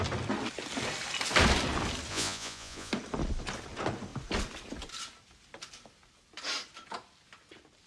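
A rapid series of crashes and knocks with something breaking, loudest about one and a half seconds in, then thinning to a few scattered knocks.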